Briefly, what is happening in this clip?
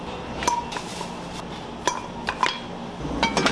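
Fluted metal bread molds and their sheet tray clinking and clattering as dough balls are pressed into them, with sharp metal-on-metal knocks.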